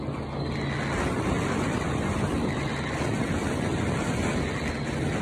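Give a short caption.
85 hp Yamaha outboard motor on a small speed boat, running steadily at high speed.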